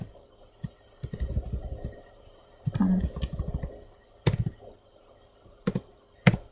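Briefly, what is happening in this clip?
Computer keyboard typing: irregular single keystrokes and short runs of key clicks with pauses between them, as a line of code is typed and corrected.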